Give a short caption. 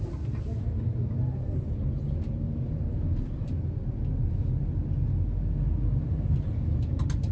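Car driving, heard from inside the cabin: a steady low rumble of engine and road noise, with occasional light clicks and rattles.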